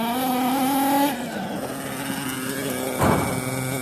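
Small nitro engine of a Maximus GP RC monster truck running at a high steady pitch. It revs up about half a second in and drops back after about a second, a short sharp knock comes about three seconds in, and then it settles to a lower idle.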